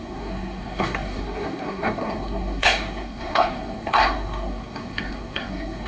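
Handheld meter's plastic case being opened: scattered small ticks, then three sharp plastic clicks about two and a half, three, and four seconds in as the case halves come apart.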